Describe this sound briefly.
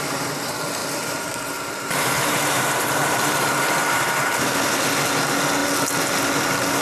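Mammotion Luba 2 AWD robotic mower running across grass: a steady electric motor whine over a hiss of cutting.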